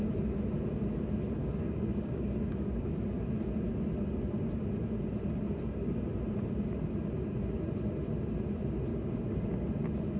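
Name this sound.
airliner cabin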